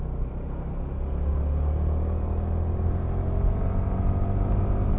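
Sport motorcycle's engine accelerating away from a toll booth, its note climbing steadily in pitch and getting louder as it picks up speed.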